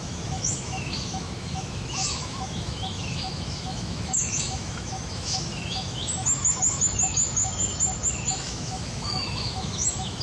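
Wild birds chirping and calling in short high notes every second or two, with a quick run of about a dozen high chirps a little past the middle. Beneath them are a faint even ticking and a steady low rumble.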